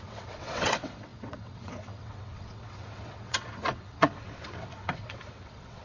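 A fold-out camp shower enclosure being opened: the plastic rifle case housing it swung open and its aluminum U-channel arms swung out, dropping the curtain. A short rustle comes about half a second in, then several sharp clicks and knocks of the arms near the middle.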